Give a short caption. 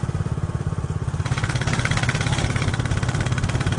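2023 Royal Enfield Bullet 350's 349 cc single-cylinder engine thumping through its stock exhaust while riding along at a steady pace. The note eases briefly a few times.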